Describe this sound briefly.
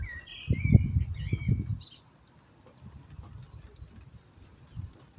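Steady hiss of rain.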